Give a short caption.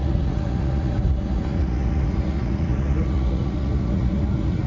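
Cabin noise of a Boeing 737-200 taxiing after landing.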